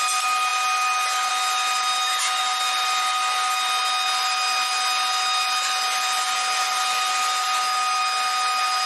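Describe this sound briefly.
A metalworking power tool running steadily, a high whine over a hiss that never breaks or changes pitch.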